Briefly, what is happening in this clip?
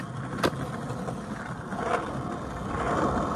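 Skateboard wheels rolling steadily over pavement, broken by several sharp clacks of the board hitting the ground.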